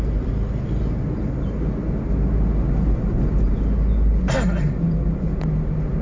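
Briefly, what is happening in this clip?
Steady low rumble of a car's engine and tyres heard inside the cabin in slow traffic, with a faint engine hum.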